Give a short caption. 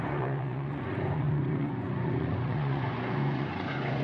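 North American B-25J Mitchell's twin Wright R-2600 fourteen-cylinder radial engines running steadily as the bomber banks overhead. The engine note wavers and glides in pitch as it passes.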